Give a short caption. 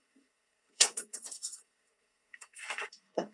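Light metal clicks and taps from a steel drop-ceiling cross tee being handled.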